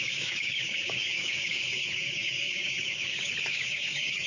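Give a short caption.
Dense, unbroken chorus of high peeping from a large flock of 11-day-old broiler chicks crowded on the floor of a poultry house. The chicks are being stirred from the edge of the house so they stop huddling in the cold after rain.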